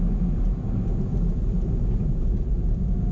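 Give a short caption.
Car driving on a paved road, heard from inside the cabin: a steady low rumble of engine and tyres.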